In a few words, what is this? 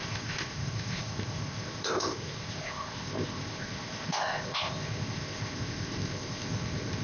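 stirring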